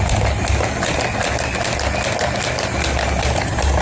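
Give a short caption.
Small electric toy mechanism running.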